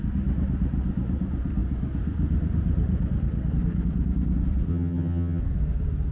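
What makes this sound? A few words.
vehicle engine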